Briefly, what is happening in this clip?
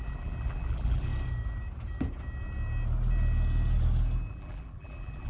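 Diesel dump truck reversing with its beeper sounding in repeated two-tone beeps.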